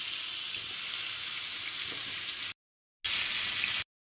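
Pumpkin cubes sizzling steadily in a little hot oil in a wide pan, being lightly fried. The sound cuts out to silence twice for about half a second near the end.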